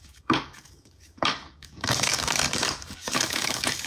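A tarot deck being shuffled by hand: two sharp card clacks in the first second and a half, then a rapid rustling shuffle about two seconds in that lasts about a second, and a shorter one near the end.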